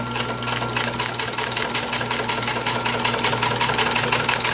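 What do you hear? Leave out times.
Industrial sewing machine stitching.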